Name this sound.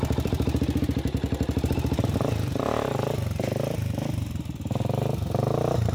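ATV engine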